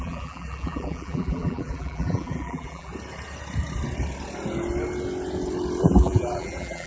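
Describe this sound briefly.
Wind buffeting the microphone and road noise as an electric bicycle is ridden along a road.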